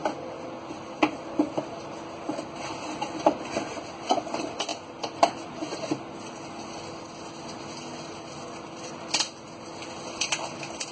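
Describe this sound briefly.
Hands opening a cardboard box and handling a plastic-wrapped item.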